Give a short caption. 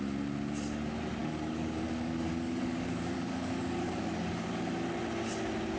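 Heavy diesel trucks driving past on a wet road, engines running steadily under load with a pitch that drifts slowly up and down, over steady tyre noise.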